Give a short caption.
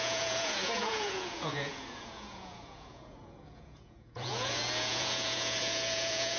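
Handheld electric balloon pump blowing air into an inflatable, switched on and off several times.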